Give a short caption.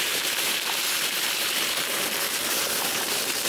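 Crusted trout sizzling in a frying pan with a steady hiss.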